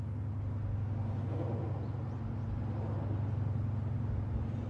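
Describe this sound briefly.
Japan Coast Guard patrol vessel's engines running at speed as a steady low drone that grows louder as the ship approaches.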